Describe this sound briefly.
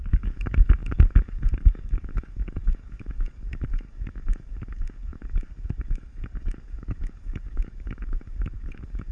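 Camera strapped to a trotting dog's back: constant rubbing and rapid knocking of the mount with its movement over a low rumble.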